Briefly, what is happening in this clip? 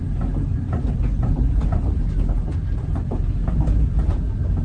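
An electric trolley line car rolling along the rails.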